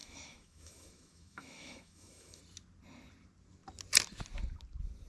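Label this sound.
fishing reel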